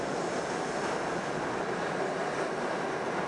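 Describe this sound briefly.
A New York subway D train of R68 cars running through the station without stopping: a loud, steady rush of steel wheels on rail.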